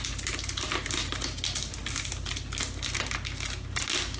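Paper swab wrapper crinkling as it is worked open by hand, in quick irregular crackles, with a louder crackle about four seconds in.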